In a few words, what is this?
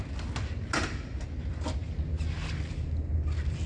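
trunk latch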